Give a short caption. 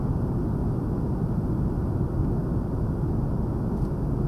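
Steady low rumble of jet engines and rushing air heard inside the cabin of a KC-30A (Airbus A330 MRTT) tanker in flight, unchanging throughout.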